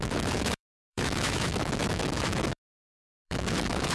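Tornado-force wind blasting a surveillance camera's microphone: a loud, steady rush of noise that drops out abruptly to dead silence three times, in chunks of about a second each.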